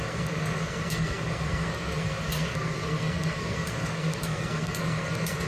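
A steady low mechanical hum, with faint light clicks scattered through it as a metal spatula lifts baked oat biscuits and sets them down on a wire cooling rack.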